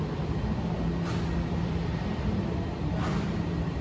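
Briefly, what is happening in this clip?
Washington Metro Red Line train running in an underground station: a steady rumble with a low hum that swells and fades, and a few faint clicks.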